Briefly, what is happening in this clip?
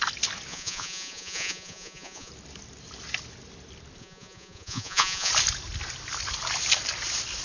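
Water sloshing, pouring and trickling in short irregular bursts: a few splashes spread through.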